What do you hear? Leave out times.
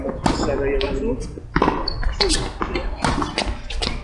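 Tennis ball being struck by rackets and bouncing on a hard court during a doubles rally.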